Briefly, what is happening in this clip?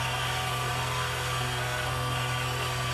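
Precision Matthews PM-25MV milling machine's spindle running with an end mill cutting aluminium under CNC feed, a steady machine hum over the hiss of the cutting and the air blast.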